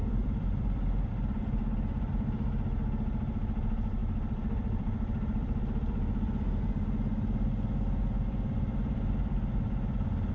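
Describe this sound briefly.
Semi truck's diesel engine running while the truck drives, heard from inside the cab: a steady low drone that holds the same pitch throughout.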